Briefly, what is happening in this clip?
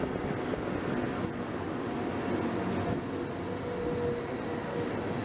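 Frecciabianca train of an E.414 electric locomotive and intercity coaches rolling along the platform: a steady, loud rumble of steel wheels on the rails as the coaches pass close by.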